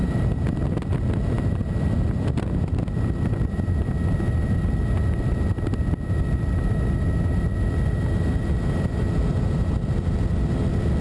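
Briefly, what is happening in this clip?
Helicopter cabin noise in flight: a loud, steady engine and rotor drone heard from inside the cabin, with a faint steady whine above it.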